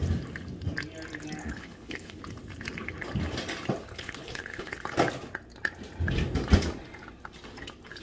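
Braising juices poured from a metal pan through a mesh sieve into a plastic bowl, trickling and dripping as the liquid is strained for gravy. A few knocks break in along the way.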